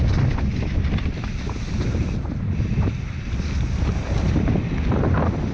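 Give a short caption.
Wind buffeting a helmet-mounted GoPro Hero 5's microphone as a mountain bike descends fast on a dirt trail, with the tyres rumbling over the loam and the bike rattling and knocking over bumps.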